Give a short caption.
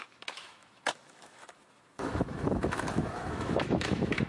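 Skateboard on concrete: sharp clacks of the tail popping and the board landing, and hard wheels rolling over rough pavement.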